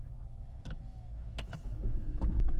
Sound effects > Vehicles
Jeep-4xe-Slow-Binaural-F2025
Jeep: door opens, closes, seatbelt fastened, car starts, slow drive. Recorded with a binaural microphone on a Zoom H6
Driving, Start-Stop, Jeep